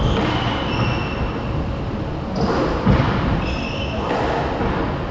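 Squash rally: the ball struck by rackets and smacking off the court walls several times, about once a second, with sneakers squeaking on the wooden floor as the players run.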